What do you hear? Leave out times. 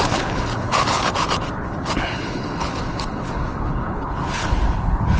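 Asphalt shingles being slid and pressed into place on a roof, with scraping, shuffling and light knocks.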